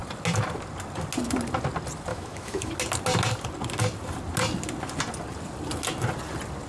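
Knife cracking a blue crab's shell in half on a plastic bucket lid: a series of sharp cracks and clicks, most of them between three and five seconds in.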